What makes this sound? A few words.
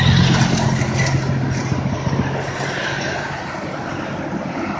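truck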